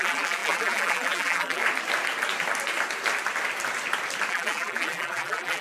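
Stadium crowd applauding, the clapping slowly fading.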